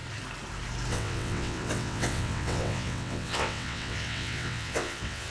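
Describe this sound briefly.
Cut potato pieces sizzling as they fry in hot oil in a steel kadhai on a high flame. A slotted steel spoon scrapes and clinks against the pan several times as the pieces are stirred.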